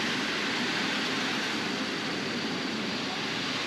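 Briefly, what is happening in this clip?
Train passing close by on the station track: a loud, steady rush of wheel and running noise.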